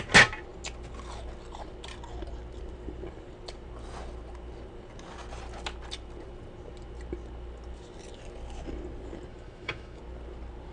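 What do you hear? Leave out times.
Freezer frost being bitten and chewed.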